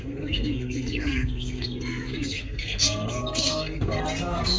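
Small birds chirping repeatedly in quick high notes. Underneath runs a lower, held and wavering pitched tone.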